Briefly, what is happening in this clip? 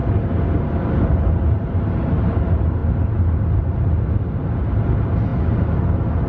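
Road and engine noise inside a moving car's cabin.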